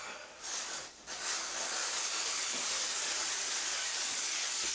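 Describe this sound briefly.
White inner packing being slid out of a cardboard statue box: a long steady rubbing scrape of packing against cardboard.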